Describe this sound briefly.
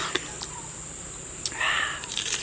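A person tearing apart and chewing roasted whole frogs, with scattered short clicks and smacking sounds of eating. Behind it, a steady high-pitched drone of insects.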